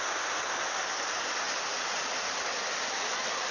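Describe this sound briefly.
Steady rush of fast-flowing floodwater and heavy rain.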